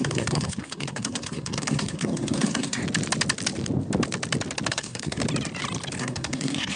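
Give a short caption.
A hammer chipping and knocking at a large block of ice. The footage is sped up, so the strikes and cracking come as a fast, continuous patter of sharp knocks.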